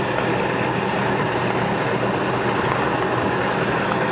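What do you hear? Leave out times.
Detroit Diesel 12.7 L inline-six diesel in a Freightliner FLD tractor idling steadily.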